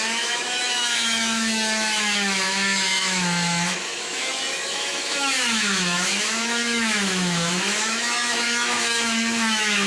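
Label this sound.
power saw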